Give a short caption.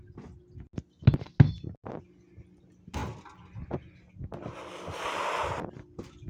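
Handling noise from a handheld phone camera and toys being moved about.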